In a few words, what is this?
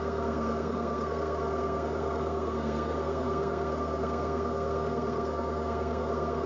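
skid steer engine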